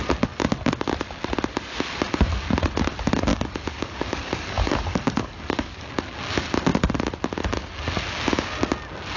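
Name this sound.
fireworks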